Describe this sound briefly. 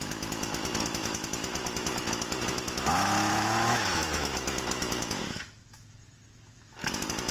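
Tanaka/Hitachi TCG23ECP 23cc two-stroke brush cutter engine being pull-started.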